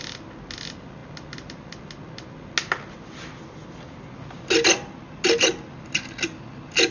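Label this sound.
servo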